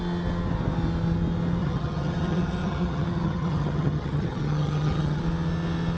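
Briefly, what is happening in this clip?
Snowmobile engine running steadily at cruising speed under the rider, its pitch holding nearly level with slight wavering.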